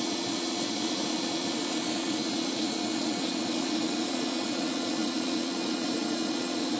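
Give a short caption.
Vacuum cleaner motor running steadily, pulling air through a Flowbee vacuum haircutting attachment: a steady hum with a fainter high whine above it.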